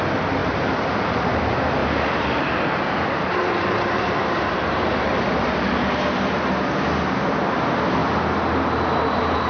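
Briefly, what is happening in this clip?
City road traffic.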